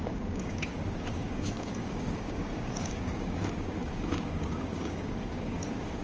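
Steady background noise, even and unchanging, with a few faint light clicks scattered through it.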